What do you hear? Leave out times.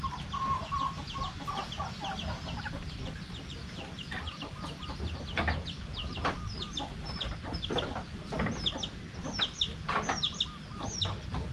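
Free-range village chickens clucking, with many high short chirps throughout and scattered knocks.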